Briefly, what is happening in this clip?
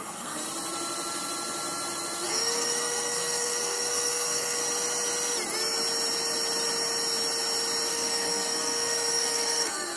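Cordless drill motor whining faintly as it spins, winding 26-gauge copper wire into a coil on a 20-gauge core wire.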